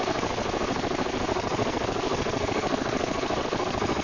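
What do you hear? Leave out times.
M249 light machine gun firing 5.56 mm rounds.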